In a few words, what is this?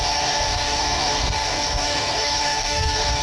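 pump motor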